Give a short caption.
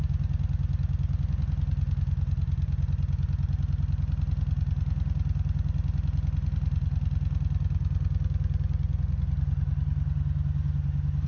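The 1,700 cc V-twin engine of a 2014 Kawasaki Vulcan Voyager idling steadily through its stock mufflers.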